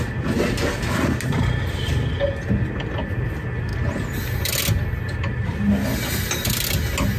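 Scattered clicks and a few short rasps from a half-inch ratchet on the crankshaft bolt, turning a Ford 2.8 V6 over by hand a little at a time to bring each valve to full lash.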